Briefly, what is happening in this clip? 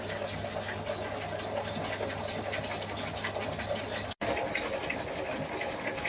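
Sterke Arm metal shaper running, its ram stroking back and forth as the tool cuts steel angle iron, over a steady motor hum with a fine ticking of the cut. It runs at a faster stroke speed with a newly swapped tool.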